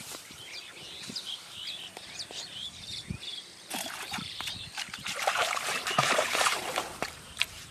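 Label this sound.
fish splashing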